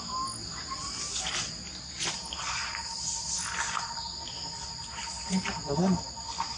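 Steady insect chorus in the forest, a high-pitched drone holding two even tones throughout, with scattered light clicks and rustles. A short low voice-like grunt about six seconds in is the loudest moment.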